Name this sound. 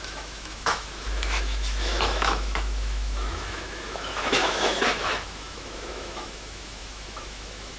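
flux applicator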